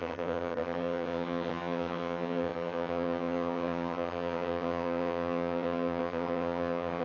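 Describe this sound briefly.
Class 91 electric locomotive standing at the platform with its cooling fans and electrics running: a steady hum at several fixed pitches over a whirring rush.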